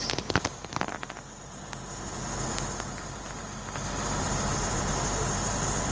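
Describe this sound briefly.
Truck engine idling with a steady low rumble.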